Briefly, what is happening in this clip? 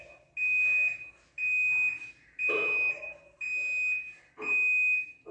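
Haier top-loading washing machine's end-of-cycle signal.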